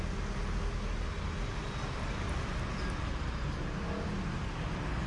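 Motorcycle engines running at idle, a steady low hum, with passing road traffic.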